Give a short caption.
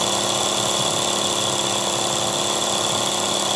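Sewing machine running steadily, its needle stitching fast through fabric held in an embroidery hoop, with the motor's pitch wavering slightly.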